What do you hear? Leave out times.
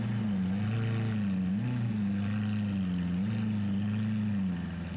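Lamborghini Aventador Roadster's V12, fitted with the sports exhaust, idling.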